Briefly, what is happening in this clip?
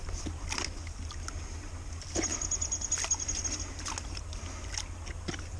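Wet creek-bank mud being dug out at the waterline with a wooden-handled digging tool: irregular scrapes, squelches and knocks, with some water sloshing, as a pocket hole is cut into the bank.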